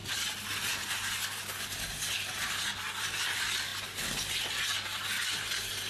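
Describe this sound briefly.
Metal scraper shaving curls off a frozen fruit ice cream roll.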